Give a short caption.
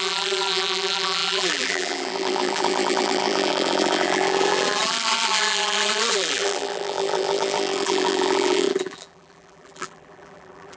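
Two-stroke chainsaw ripping a plank lengthwise from a log.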